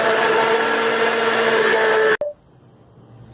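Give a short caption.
Electric countertop blender motor running steadily with a whine, blending apple pieces with water.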